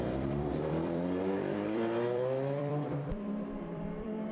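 Norton RCW588 twin-rotor Wankel race engine pulling away under power just after a push start, its note rising steadily for about three seconds. Then an abrupt cut to a steadier, higher engine note.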